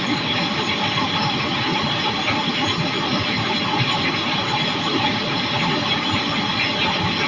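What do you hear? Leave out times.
Flexwing microlight trike in cruising flight: the engine and pusher propeller run with a steady drone mixed with wind rush.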